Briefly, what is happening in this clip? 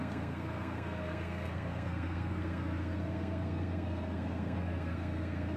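Belarus MTZ 1221.5 tractor's diesel engine running steadily under load while pulling a subsoiler through the field, heard from inside the cab.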